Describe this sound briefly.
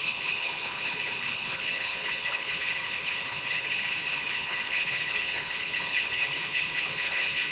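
Band-saw log cutter for toilet paper and kitchen towel rolls running steadily with a high whine. Several times the whine briefly dips and wavers as the blade goes through the paper rolls.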